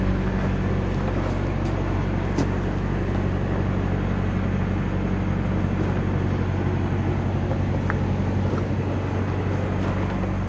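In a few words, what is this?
truck engine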